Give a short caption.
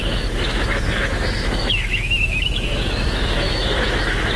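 Birdsong over a steady outdoor background hiss: a bird sings bouts of quick, twittering chirp phrases, with short gaps between them.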